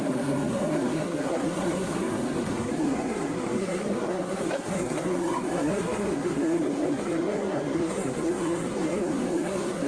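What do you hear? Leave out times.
JCB backhoe loader's diesel engine running hard under load while pushing a loaded truck uphill.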